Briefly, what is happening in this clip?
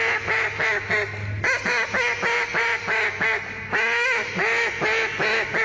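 Duck call blown by hand in a long calling sequence: rapid runs of quacks with a few short breaks, the sequence used to work a responding duck down to the water.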